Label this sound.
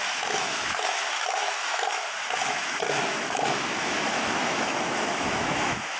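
elephant seal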